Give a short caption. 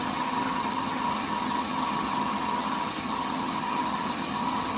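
Hobby spray booth extractor fan running steadily.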